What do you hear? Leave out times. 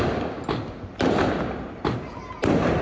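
Aerial fireworks bursting.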